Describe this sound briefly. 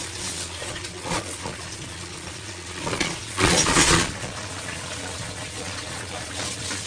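Kitchen tap running into a sink.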